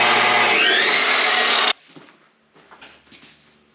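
Ryobi chop saw cutting through steel pipe: a loud, steady grinding screech that cuts off suddenly about two seconds in, leaving only faint sounds.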